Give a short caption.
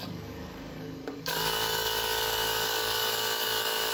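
Ingco CACLI2001 20 V cordless tyre inflator's compressor running free with no tyre attached, a steady even-pitched motor sound.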